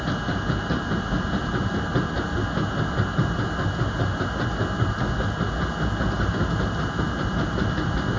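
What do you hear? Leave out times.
R32 subway train running along the track, heard from inside the front car: a steady noise of wheels on rail, with a thin high tone held throughout.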